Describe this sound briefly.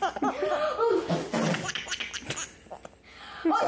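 Toddler laughing in repeated bursts.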